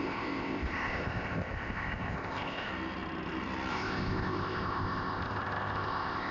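Motorcycle engine running steadily on the move, with heavy wind buffeting on the microphone; it gets a little louder about halfway through.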